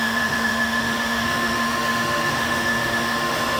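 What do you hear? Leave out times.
Tomos 14M two-stroke moped engine running under way at steady revs.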